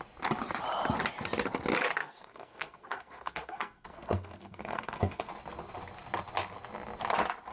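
Cardboard packaging being handled and opened by hand: irregular rustling and scraping with many sharp clicks.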